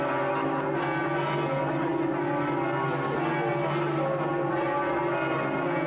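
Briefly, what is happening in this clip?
Great Highland bagpipe sounding, its drones holding a steady chord.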